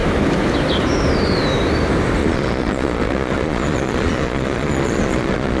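Small birds chirping and calling over a steady rushing background noise, with one wavering whistled call about a second in.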